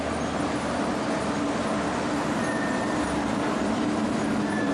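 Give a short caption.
Walt Disney World electric monorail train pulling into an indoor station: a steady hum and rumble that grows gradually louder, with a few faint clicks and snatches of background voices.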